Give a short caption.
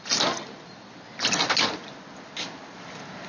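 A Bengal kitten's paws splashing and patting in shallow water on the floor of a plastic paddling pool: a string of short, irregular splashes.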